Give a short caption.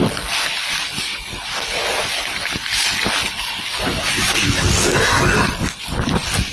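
A sheet of notebook paper being folded and creased by hand: soft rustling with short crisp crinkles. Faint voices murmur underneath.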